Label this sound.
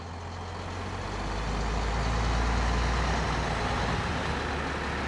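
truck engine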